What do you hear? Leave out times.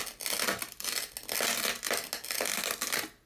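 Knife blades scraping through dry, coarse beach sand on sandpaper, making gritty crunching strokes with short pauses between them. A metal knife is used first and a ceramic knife later.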